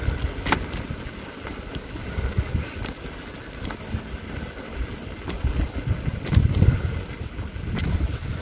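Bicycle rolling along a tarmac street: an uneven low rumble of wind and tyre noise, with a few light clicks.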